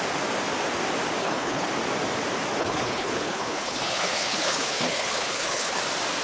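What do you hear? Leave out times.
Ocean surf washing up a sandy beach and around rocks: a steady rush of water.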